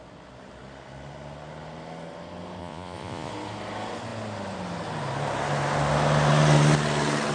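Motor vehicle engine and road noise growing steadily louder, with the engine note dropping in pitch partway through, loudest about six and a half seconds in, then falling off sharply.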